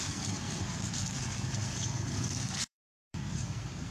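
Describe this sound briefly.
Dry leaf litter crackling and rustling, with a steady low rumble underneath.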